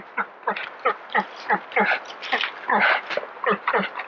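An animal calling in a rapid series of short yelping calls, about three a second, each sliding down in pitch.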